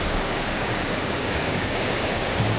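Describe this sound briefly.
Ocean surf washing onto a beach: a steady, even rush of breaking waves.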